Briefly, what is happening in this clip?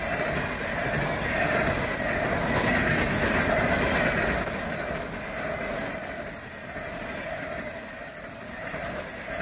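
Union Pacific freight locomotive sounding its multi-note air horn for the grade crossing, with two short breaks.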